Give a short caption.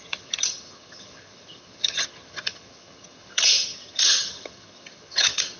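Sharp metallic clicks, some single and some in quick runs, from the three-position selector switch of a homemade URU SMG dummy snapping between its detented positions as the pressure fork rides over the cam lobe.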